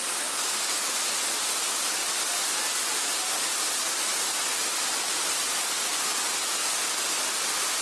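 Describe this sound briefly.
Waterfall plunging into a pool below, a steady unbroken rush of falling water.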